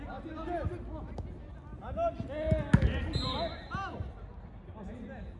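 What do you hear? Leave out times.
Five-a-side football on an artificial pitch: players' indistinct shouts to one another, with the thuds of the ball being kicked.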